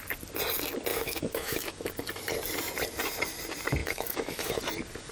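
Close-miked chewing of a bite of panko-crusted fried chicken and bacon sandwich on a bun: many small, irregular mouth clicks and smacks, with a couple of louder ones.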